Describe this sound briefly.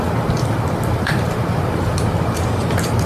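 A poodle gnawing a hanwoo beef bone: irregular sharp cracks and crunches of teeth on bone.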